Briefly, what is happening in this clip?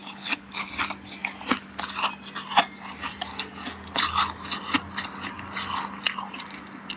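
Freezer frost crunching in many sharp, irregular crackles, like ice frost being bitten and chewed, over a faint steady hum.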